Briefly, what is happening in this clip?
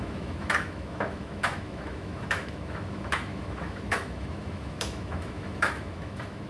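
Indesit IDC8T3 condenser tumble dryer running: a steady hum from the turning drum.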